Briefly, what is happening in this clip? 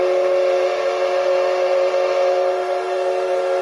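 Steam whistle of the C58 363 steam locomotive sounding one long, loud blast before departure: a steady chord of several tones with steam hiss.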